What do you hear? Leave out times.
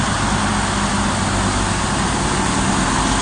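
Heavy-haul truck's diesel engine running at low speed as it pulls a multi-axle low-loader slowly past, a steady low hum with rumble.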